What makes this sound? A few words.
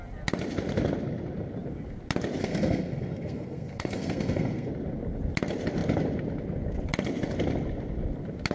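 musket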